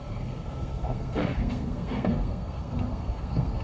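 Vale of Rheidol narrow-gauge steam train pulling slowly away, its carriages rolling past with a steady low rumble and a few sharp knocks.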